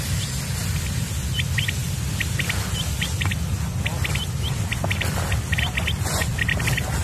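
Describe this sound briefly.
Quail calling.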